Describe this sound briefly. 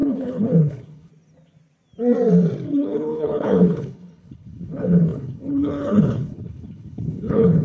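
Asiatic lions roaring in a fight.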